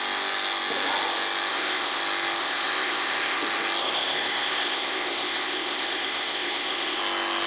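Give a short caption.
Electric dog grooming clipper running with a steady hum as it is worked through a schnauzer's coat.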